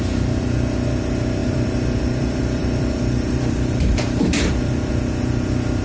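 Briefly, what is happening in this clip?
Kintetsu 6432-series electric train standing at a station platform, its equipment giving a steady low hum.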